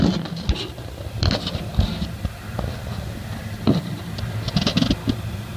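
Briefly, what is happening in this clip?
Handling noise from a phone held close against a metal aircraft wing: scattered sharp clicks and light knocks over a low rumble.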